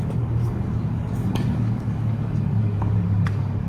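Tennis ball struck by rackets during a rally: a sharp pop about one and a half seconds in and another near the end, with a couple of fainter ticks, over a steady low background rumble.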